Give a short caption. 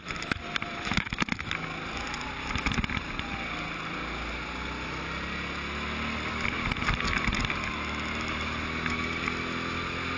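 Go-kart engine running while the kart is driven, its pitch rising and falling with the throttle, with frequent sharp knocks and rattles.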